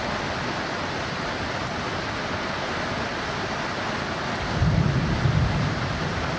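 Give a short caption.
Heavy downpour of rain, a steady hiss.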